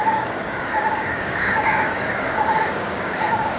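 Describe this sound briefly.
Crows cawing repeatedly.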